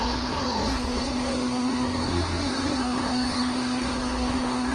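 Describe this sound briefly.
Bissell SpinWave robot vacuum running.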